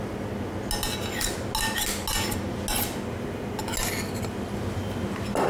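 Metal utensils clinking against a stainless steel mixing bowl: about seven light, separate clinks, each with a short ring, as a spoon and small steel cup are handled over the bowl.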